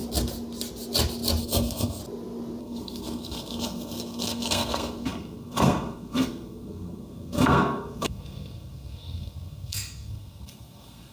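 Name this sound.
kitchen knife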